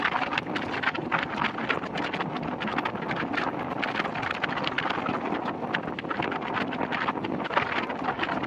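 Moving passenger train heard from an open coach door: a steady rumble and rattle of the wheels on the rails with many short irregular clicks, and wind buffeting the microphone.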